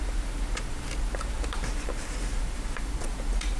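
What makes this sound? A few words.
clicks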